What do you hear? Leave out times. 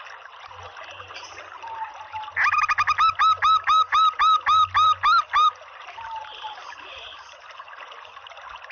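Female zebra dove (perkutut) calling.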